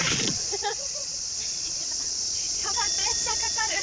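A steady, high-pitched chorus of insects in the surrounding trees, with a short loud vocal exclamation right at the start and a few brief spoken voices near the end.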